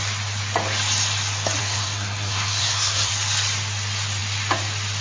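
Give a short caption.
Chicken pieces sizzling in hot oil in a wok.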